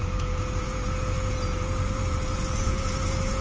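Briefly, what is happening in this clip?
A dump truck's engine idling steadily: a low rumble with a thin steady whine over it.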